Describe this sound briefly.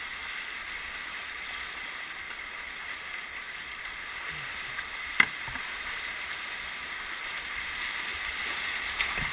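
Whitewater rapid rushing and splashing around a kayak, a steady hiss of churning water with an occasional knock.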